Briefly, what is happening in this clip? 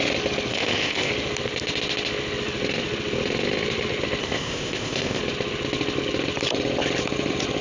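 Trials motorcycle engine running at low revs with a buzzing, chainsaw-like note, swelling briefly a few times as the throttle is opened.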